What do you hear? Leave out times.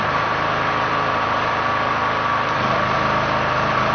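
Multipro GG-3900/4 SW gasoline generator running steadily.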